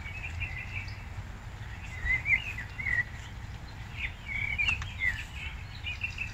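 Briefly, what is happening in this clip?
Wild birds singing in a chorus: many short chirps and trills scattered throughout, over a steady low background rumble.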